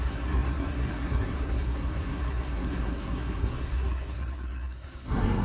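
Motorcycle engine running under a steady low rumble of road and wind noise. Near the end it cuts off abruptly to a different, steadier engine hum.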